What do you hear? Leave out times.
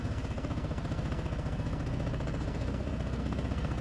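Small gas engine of a boat's Swamp Runner motor kit running steadily while the boat is under way.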